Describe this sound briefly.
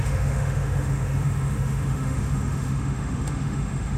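Radio-controlled hydraulic model Caterpillar 320 long-reach excavator working: a steady low engine-like hum.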